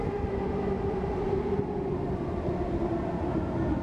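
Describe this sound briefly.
Electric metro train pulling into the station platform and braking to a stop.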